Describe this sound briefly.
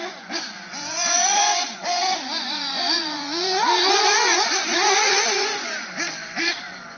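Small nitro glow engines of 1:8 scale RC buggies racing, more than one at once, each revving up and dropping back through the corners in a high, buzzing whine.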